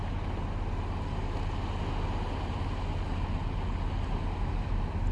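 Steady shoreline ambience: a low wind rumble with small waves washing onto a pebbly beach.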